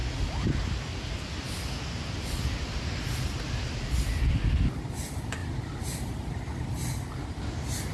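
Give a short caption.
Outdoor ambience with a steady low rumble of wind on the microphone.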